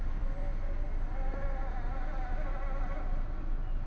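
Brushless motor of a 1/18-scale Furitek Fury Wagon RC rock crawler whining, its pitch wavering up and down as the throttle changes, over a steady low rumble.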